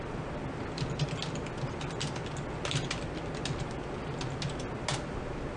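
Typing on a computer keyboard: scattered, irregular keystrokes, with one sharper click about four and a half seconds in.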